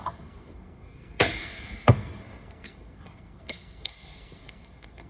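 Thumps and knocks of a man climbing up into a boat: a few small knocks at first, a heavier thud about one and a half seconds in, then a few lighter clicks.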